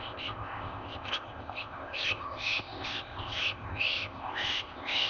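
Muscovy ducks making short breathy hisses, about three puffs a second, the stronger ones in the second half.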